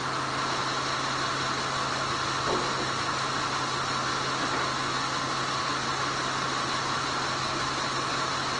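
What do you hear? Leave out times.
Large Tong Yang band sawmill running steadily with no cut under way, a constant machine drone with a steady hum. A couple of faint knocks sound along the way.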